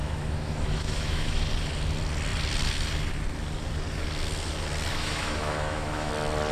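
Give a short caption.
Cirrus SR-series single-engine piston plane taxiing, its engine and propeller running at low power.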